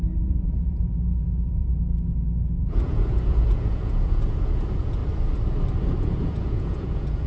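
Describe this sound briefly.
Steady low road and engine rumble inside a moving car.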